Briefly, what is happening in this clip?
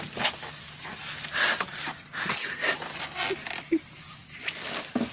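Close rustling and brushing of clothing and dry cane stalks, with scattered clicks and knocks.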